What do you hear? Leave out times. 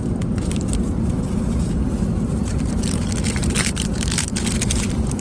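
Steady low drone of an Airbus A380 cabin in cruise.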